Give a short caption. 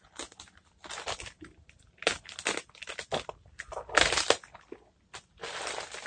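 Plastic courier mailer bag being torn open by hand: scattered sharp crackles and rips of the plastic.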